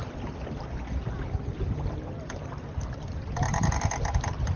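Wind buffeting the microphone and water washing along the hull of a 29er skiff under sail, with a rapid rattling for about a second near the end.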